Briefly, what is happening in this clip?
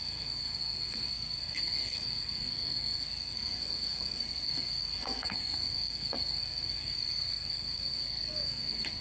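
Insects droning in one steady high-pitched tone.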